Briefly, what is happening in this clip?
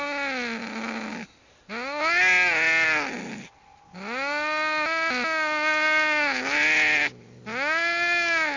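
Two domestic cats fighting, yowling in a caterwaul.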